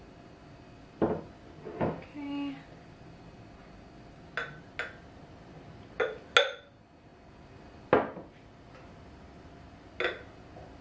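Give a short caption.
Scattered light clinks and knocks of glassware: a glass measuring cup tapping against glass juice bottles as juice is poured into them and the bottles are handled.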